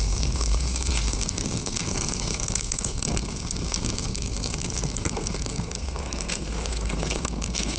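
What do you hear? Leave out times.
Small campfire of dry twigs and grass crackling as it catches and burns.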